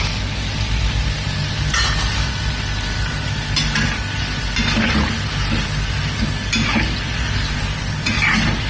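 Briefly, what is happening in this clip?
Samosas deep-frying in hot oil in a metal kadhai, a steady sizzle, with a few sharp clicks as a perforated metal slotted spoon knocks against the pan while turning them.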